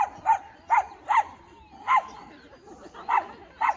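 A small dog barking in short, sharp yaps, about nine of them, coming singly or in quick pairs with brief gaps between.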